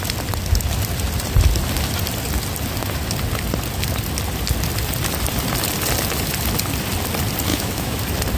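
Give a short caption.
Steady rain, a dense patter of many small drops hitting the ground and rocks.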